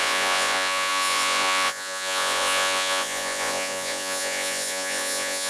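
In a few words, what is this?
factory machinery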